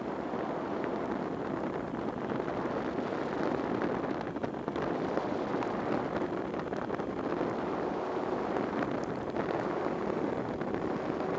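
A motorcycle riding at road speed on a wet road: a steady rush of wind over the camera microphone, mixed with the running engine and the noise of the tyres on wet tarmac.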